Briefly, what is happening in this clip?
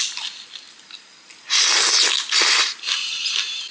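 A person eating bún bò Nam Bộ, noodles with beef and crisp raw vegetables.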